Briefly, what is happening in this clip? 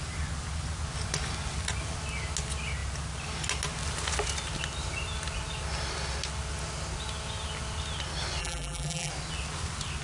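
A few sharp clicks and taps from hand tools working epoxy around a steel eye bolt and against the mixing board.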